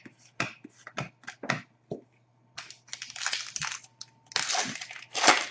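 Trading cards being thumbed through in a quick run of sharp clicks, then the foil wrapper of an Upper Deck Series 1 hockey card pack crinkling and tearing open, loudest near the end.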